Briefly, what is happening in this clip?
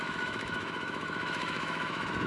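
Single-cylinder diesel engine of a two-wheel walking tractor running under load as it hauls a loaded trailer through deep mud, a rapid knocking beat that swells and eases unevenly.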